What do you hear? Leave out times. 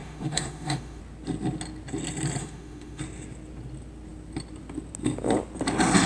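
Die-cast toy van pushed back and forth by hand across a desk top.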